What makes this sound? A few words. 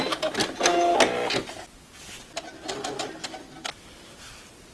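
sewing machine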